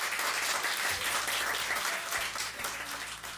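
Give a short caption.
Audience applauding a choir.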